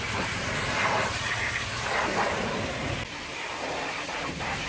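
High-pressure washer jet spraying water against a truck's mudflap and wheel area: a steady hiss.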